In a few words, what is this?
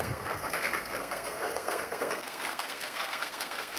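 rain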